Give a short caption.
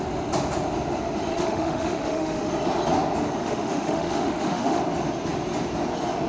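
R142A subway train pulling into the station with wheels rumbling and clicking over the rail joints. Its motor whine falls as it brakes.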